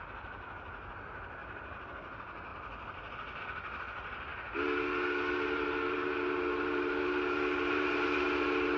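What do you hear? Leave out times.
Union Pacific No. 844 steam locomotive blowing its chime steam whistle as it approaches and passes, over the steady rumble of the train.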